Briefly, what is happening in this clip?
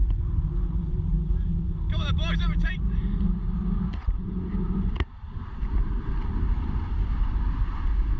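Heavy wind buffeting on an action camera's microphone as a bicycle speeds downhill, a loud steady rumble.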